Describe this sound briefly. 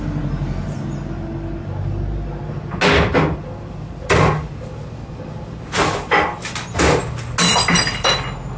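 Irregular bangs, knocks and clattering of furniture and loose objects being handled and thrown about in a small room.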